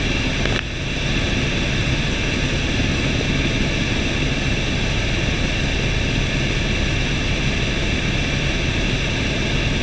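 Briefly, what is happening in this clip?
Helicopter in flight heard from inside the cabin: a steady, loud drone of turbine engine and rotor.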